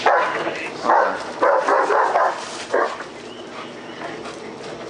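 A dog barking in several rough bursts during the first three seconds, then quieter.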